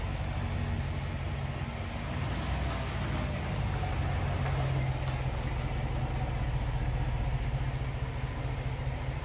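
Chevrolet Silverado Trail Boss's 6.2-litre V8 running at low speed as the truck creeps forward, a steady low engine rumble that grows a little louder about halfway through.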